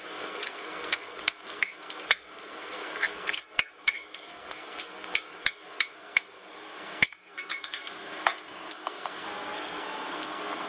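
Spoon and spatula tapping and scraping against a non-stick pan as crushed ginger and garlic are stirred into onions frying in ghee, with a sizzle underneath. The knocks come irregularly, one louder about seven seconds in, and the sizzle is steadier near the end.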